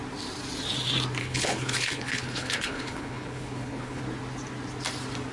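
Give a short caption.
Tape being peeled off watercolour paper by hand.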